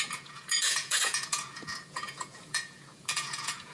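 A Cairn terrier puppy eating from her food bowl: irregular clinks and clatters of food and bowl as she noses and chews, busiest about a second in.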